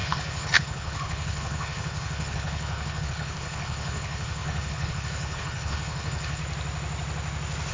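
A steady low mechanical drone with a fast, even pulse, under a constant high whine. About half a second in, a sharp click as the fishing reel is engaged after the cast.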